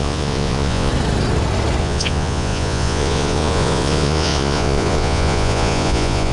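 Motorcycle engine running steadily as the bike rides along, a continuous low rumble; a short high chirp sounds about two seconds in.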